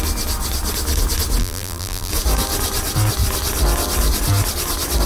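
Quick, repeated back-and-forth rubbing on the edge of a leather belt, burnishing the edge smooth.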